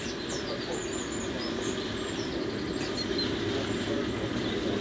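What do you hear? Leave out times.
Class 09 diesel shunter's English Electric six-cylinder engine running as it approaches hauling coaches, a steady low drone that grows slightly louder; birds chirp over it.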